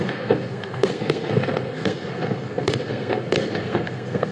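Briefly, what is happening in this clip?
Fireworks display: a rapid, irregular string of sharp bangs and pops.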